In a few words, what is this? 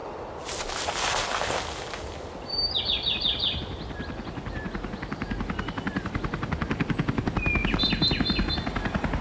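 helicopter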